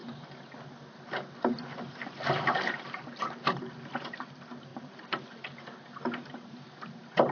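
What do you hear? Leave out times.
Paddle strokes dipping and splashing in seawater, with water trickling and slapping against the small craft. The splashes come irregularly over a steady wash of water noise.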